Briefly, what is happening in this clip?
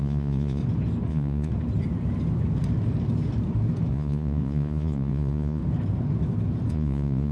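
Steady low rumble of engines and airflow inside the cabin of an Airbus A330 airliner as it lands.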